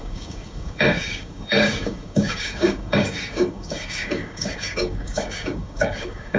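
Knife chopping fresh coriander on a chopping board: a run of irregular knife strikes, about one every half second, the two loudest about a second and one and a half seconds in.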